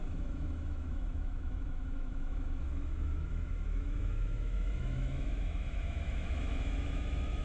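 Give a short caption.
Stock 3.6-litre LLT V6 of a fifth-generation Chevrolet Camaro revving under load on a chassis dyno.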